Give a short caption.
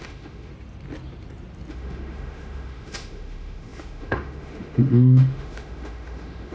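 A man quietly chewing a mouthful of bean salad, with a few sharp ticks of a metal fork against a wooden bowl.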